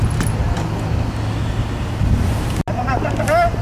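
A vehicle engine running steadily with a low hum. A short, high-pitched voice cuts in about three seconds in.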